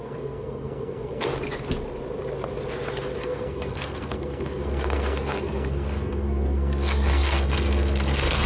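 Hands rummaging through a purse: a sharp click about one and a half seconds in, then rustling and crinkling of a small plastic bag that grows busier toward the end, over a low steady hum that swells near the end.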